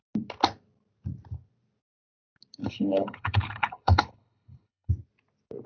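Computer keyboard typing in several short bursts, with a longer run of keystrokes about two and a half seconds in.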